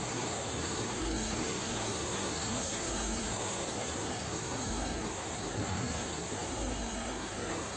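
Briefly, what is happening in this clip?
Heavy rain falling in a downpour with water running off, a steady, even hiss.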